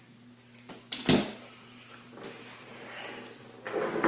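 Plastic action figures and a toy wrestling ring being handled on a table: a single sharp knock about a second in, then quiet, and more handling and knocking near the end.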